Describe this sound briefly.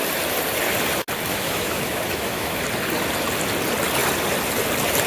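River water flowing, a steady rush of running water.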